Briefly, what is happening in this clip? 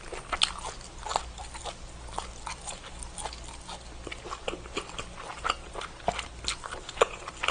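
Close-miked biting and chewing of a thick chunk of baked slab bacon: a dense run of sharp, crackling mouth clicks.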